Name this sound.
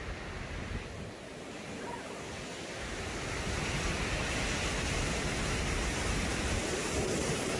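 wind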